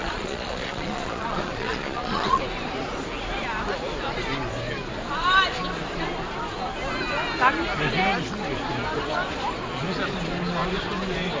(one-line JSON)
{"title": "cologne, altstadt, alter markt, weihnachtsmarkt", "date": "2008-12-23 17:47:00", "description": "abendliche ambience des traditionellen weihnachtsmarktes auf dem kölner alter markt\nsoundmap nrw - weihnachts special - der ganz normale wahnsinn\nsocial ambiences/ listen to the people - in & outdoor nearfield recordings\nsoundmap nrw - weihnachts special - der ganz normale wahnsinn\nsocial ambiences/ listen to the people - in & outdoor nearfield recordings", "latitude": "50.94", "longitude": "6.96", "altitude": "58", "timezone": "Europe/Berlin"}